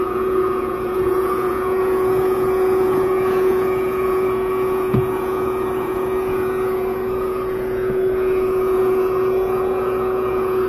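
NUWA 12-volt, 100 W cordless handheld car vacuum running steadily with a constant motor whine while it sucks up dirt from a car's floor, pulling strongly. A single light knock sounds about four and a half seconds in.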